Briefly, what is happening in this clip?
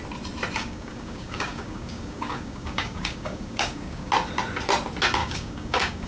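Scattered sharp clicks and light knocks of a 2011 Mac Mini's aluminium case and internal parts being handled and pressed together during reassembly.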